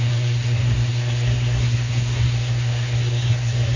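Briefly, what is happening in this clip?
A steady low mechanical hum with an even hiss over it, unchanging in pitch and level.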